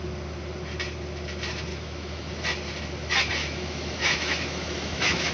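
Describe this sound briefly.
Trampoline mat and springs taking landings as a gymnast cartwheels and flips.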